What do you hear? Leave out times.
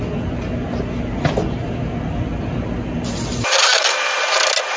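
Tool work fastening a concession window frame into a trailer's metal wall.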